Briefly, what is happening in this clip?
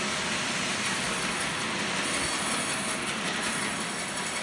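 36-inch vertical bandsaw mill running, its blade sawing through rubberwood logs: a steady, even machine noise with the hiss of the cut.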